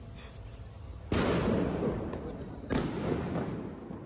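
Two firecracker bangs about a second and a half apart, each sharp and loud, trailing off over about a second.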